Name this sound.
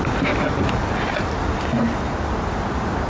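screwdriver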